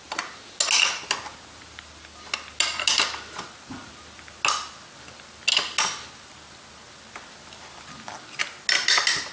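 A spanner tightening the rear axle nut of a mini bike by hand: groups of short metallic clicks and clinks every second or two.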